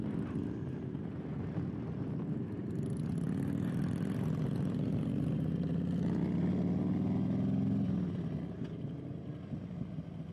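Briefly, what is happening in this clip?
Cruiser motorcycle engine heard from the rider's seat, rising in pitch and getting louder as it is throttled up.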